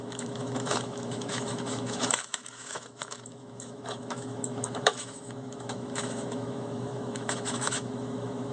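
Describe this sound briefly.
Paper envelope rustling and crinkling in irregular bursts of scratchy clicks as a kitten claws and bats at it, over a steady low hum.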